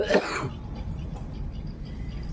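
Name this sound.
frog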